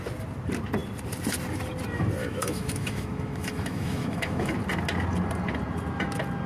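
Scattered light clicks and taps of gloved hands handling the fuel line and its fittings in an engine bay, over a steady low hum.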